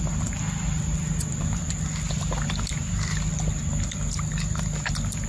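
A macaque chewing soft ripe fruit close up: many short wet clicks and lip-smacks, over a steady low rumble.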